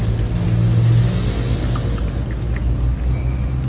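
A sesame oil press (chekku) running, giving a steady low mechanical hum and rumble that swells a little about a second in, while pressed oil streams into a steel pot.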